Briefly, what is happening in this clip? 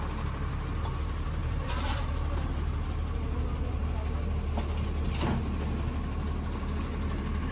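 A large truck's engine idling steadily with a low rumble, under repeated short scrapes and clatters of a shovel and brooms working over concrete pavement.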